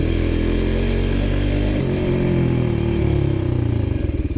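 Enduro motorcycle engine running while riding, heard from on board. The engine note drops about two seconds in, and near the end it runs lower with slower, distinct firing pulses.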